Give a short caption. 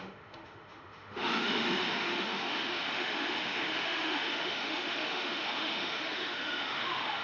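Masala vadai deep-frying in hot oil in an iron kadai.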